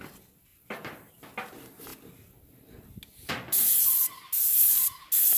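High-pressure paint spray gun hissing in four short bursts, each about half a second long, as the trigger is pulled and let go, starting about three and a half seconds in. Before that, a few light knocks and rustles.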